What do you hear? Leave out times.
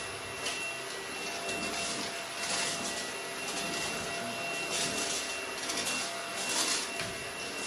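ILIFE G100 cordless stick vacuum running steadily on its auto power setting, motor whine with the roller brush turning, as it is pushed over a hard floor sucking up hair and nail clippings.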